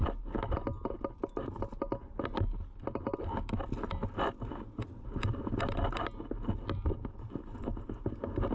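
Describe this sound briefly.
Trad climbing rack clinking and rattling at the harness as the climber moves on rock: many short, irregular metallic clicks from carabiners and cams, with scrapes and scuffs of hands and shoes on the rock over a low rumble of wind and handling on the microphone.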